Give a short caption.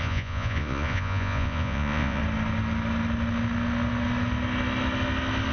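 Motorcycle engine running at highway speed under a heavy rumble of wind on the microphone.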